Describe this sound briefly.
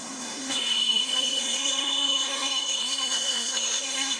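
CNC router spindle running with a steady pitched whine while its bit cuts wood. It starts with short intermittent bursts.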